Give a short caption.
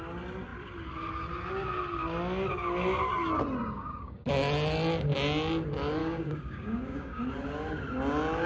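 Car engine revving up and down over and over, with tyres skidding and squealing, as in a sideshow spin.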